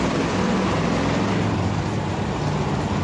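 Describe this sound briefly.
Monster truck engine running hard and steady.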